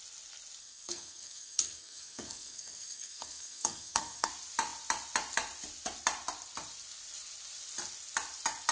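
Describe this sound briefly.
Minced chicken frying in oil in a steel pan, a steady sizzle.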